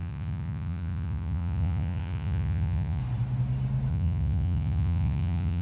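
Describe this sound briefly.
A low, engine-like hum that steps up and down in pitch.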